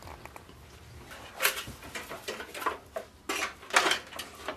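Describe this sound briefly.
Clicks and rattles of metal parts against a steel PC case while an expansion card is fitted into a rear slot.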